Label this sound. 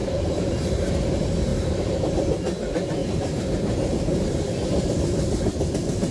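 freight train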